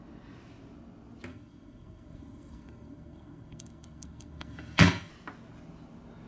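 Light clicks and taps of metal tweezers and a plastic spudger working on a smartphone's metal mid-frame, with one much louder sharp knock about five seconds in and a smaller one just after.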